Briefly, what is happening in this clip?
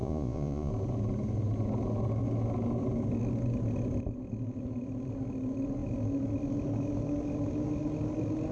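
Steady low rumble of riding a bike, picked up by a handlebar-mounted action camera: wind on the microphone and road noise.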